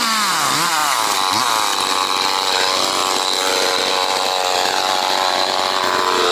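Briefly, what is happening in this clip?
Two-stroke chainsaw cutting into a large tree trunk, its engine pitch rising and falling.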